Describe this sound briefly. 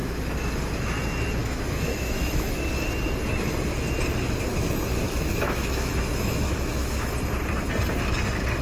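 Crawler bulldozer's diesel engine running steadily under load as its blade pushes up broken asphalt track surface, with a few brief knocks from the breaking pavement.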